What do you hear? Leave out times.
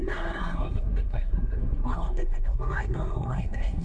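Steady low road and engine rumble inside a moving car's cabin, with people's voices talking over it on and off.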